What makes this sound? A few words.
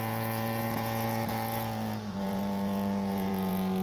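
drift car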